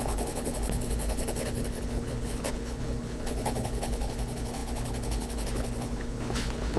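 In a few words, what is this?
colored pencil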